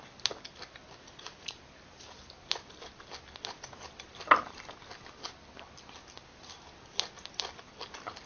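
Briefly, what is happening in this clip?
Close-miked chewing and biting of raw pineapple: irregular crunchy, moist clicks.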